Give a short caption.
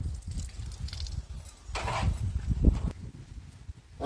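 Water trickling from the tap of a plastic water tank as something is rinsed under it, with light clinks.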